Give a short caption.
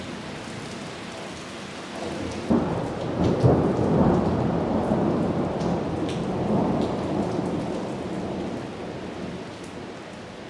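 Steady rain from a severe thunderstorm.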